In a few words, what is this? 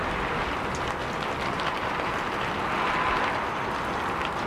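rain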